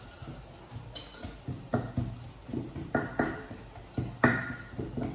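Pestle pounding in a mortar: a series of sharp, irregular knocks that come faster from about one and a half seconds in.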